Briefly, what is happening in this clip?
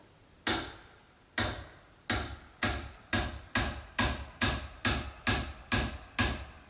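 Hammer driving nails into wooden cladding boards, about fifteen blows.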